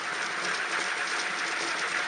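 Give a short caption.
A park-railway train running along the track: a steady mechanical running noise with fast, even clicking throughout.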